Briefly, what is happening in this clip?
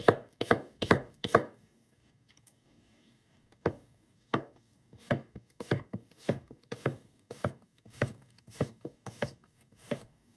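A 300 mm Goko Kogetsu SK carbon-steel gyuto slicing an apple thin on a wooden cutting board, the edge tapping the board with each stroke.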